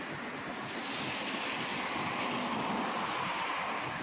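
Road traffic: the noise of a passing vehicle swells and fades, loudest a little under three seconds in.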